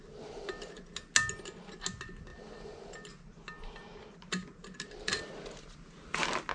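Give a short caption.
Metal tools and parts being handled, with irregular clinks and knocks at uneven intervals.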